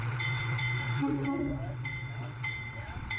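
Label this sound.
diesel locomotive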